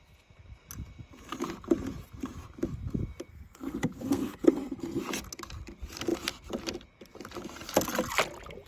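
A small die-cast metal toy tow truck pushed back and forth across a sheet of paper, its wet, paint-covered wheels scraping and rustling the paper in a series of strokes starting about one and a half seconds in and stopping shortly before the end.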